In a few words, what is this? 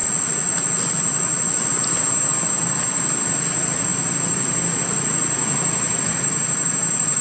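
cicadas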